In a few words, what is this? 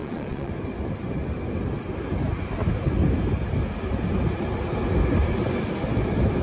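freight train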